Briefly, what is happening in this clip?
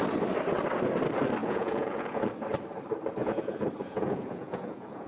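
Loud thunder: a sudden crack.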